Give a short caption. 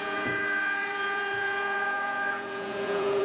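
Multi-spindle 4-axis CNC wood router running, its spindles giving a steady chord of high whines as the router bits carve wooden workpieces turning on the rotary axes, with a hiss of cutting.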